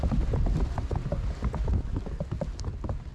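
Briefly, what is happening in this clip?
Footsteps crunching through fresh snow at a steady walking pace, with gusting wind buffeting the microphone.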